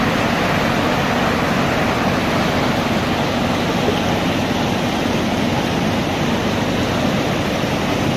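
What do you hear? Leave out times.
Floodwater rushing in a fast, steady flow across paved ground, a continuous even wash of water noise with no breaks.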